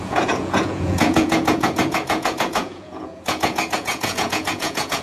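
Hydraulic breaker hammer on a Komatsu PC200 excavator pounding rock, a rapid run of blows about ten a second. It pauses briefly about halfway through, starts again, and cuts off suddenly just before the end.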